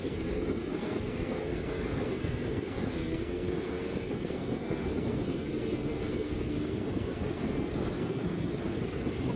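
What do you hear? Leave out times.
Dirt bike engine running hard under load in sand, its pitch rising and falling as the throttle is worked, with wind rumbling on the microphone.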